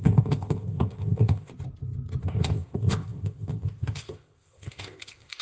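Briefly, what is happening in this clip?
Hard plastic parts of a wall-hung toilet's in-wall flush mechanism clicking and rattling as they are handled and fitted back together, with handling rumble.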